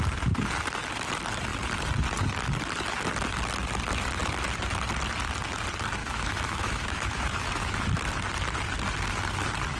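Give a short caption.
Steady rain falling on wet pavement, an even hiss throughout, with a few short low thumps.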